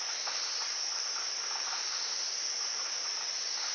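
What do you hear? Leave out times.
Steady high-pitched drone of insects in the forest.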